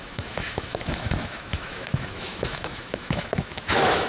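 A run of irregular sharp clicks from the switches and relays of an electric Formula SAE race car being worked through its start-up sequence, with the loudest clicks near the end. Just before the end comes a short rustling burst.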